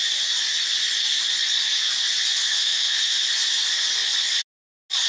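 A steady, high-pitched insect chorus drones evenly throughout. It cuts out abruptly for about half a second near the end, then resumes.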